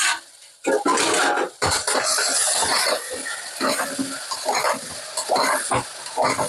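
Metal spoon knocking and scraping against a frying pan as the food in it is stirred, with a noisy sizzling hiss underneath; the clatter is heaviest about a second in.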